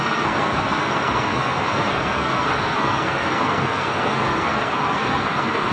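Water pouring steadily over a small concrete weir into a stream pool.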